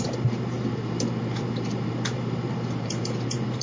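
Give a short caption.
Computer mouse button clicking, many short sharp clicks at irregular intervals, often in quick pairs, as the mouse is used to draw strokes. A faint steady hum lies underneath.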